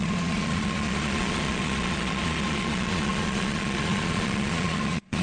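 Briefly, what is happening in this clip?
Piper Turbo Arrow's turbocharged six-cylinder engine and propeller droning steadily in the cabin in flight.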